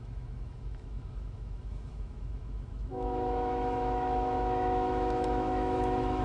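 Freight locomotive's multi-chime air horn sounding one long blast of about four and a half seconds, starting about two and a half seconds in, over a steady low rumble.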